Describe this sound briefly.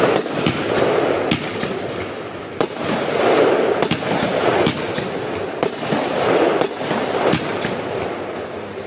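Weco Casino Royal 36-shot, 25 mm F2 firework battery firing.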